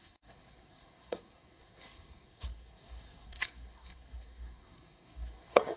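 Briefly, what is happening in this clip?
Slime being pressed, poked and squished by hand, giving scattered small clicks, crackles and squishes over a low handling rumble.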